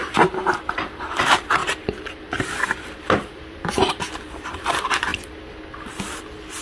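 Hard plastic projector units being lifted out of a foam-lined cardboard box and set down on a tabletop: a run of light scrapes, rustles and clicks, with one sharper knock about three seconds in.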